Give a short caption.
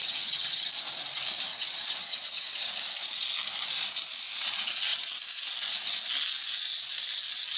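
Garden hose with a sweeper nozzle: a steady hiss of a narrow water jet spraying and splashing against a brick wall.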